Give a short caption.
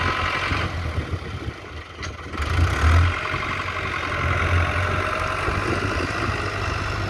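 Farm tractor's diesel engine running under load as it pulls a disc harrow through a field.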